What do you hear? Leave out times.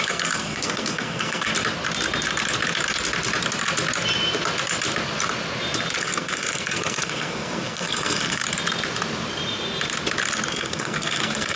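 Fast typing on a Royal Kludge RK61 compact mechanical keyboard: a dense run of key clicks and clacks, broken by a few short pauses.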